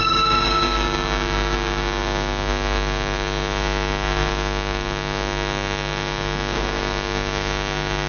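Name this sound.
mains hum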